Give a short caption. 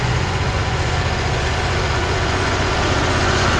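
Wood-Mizer LT35 HD bandsaw sawmill's engine running steadily.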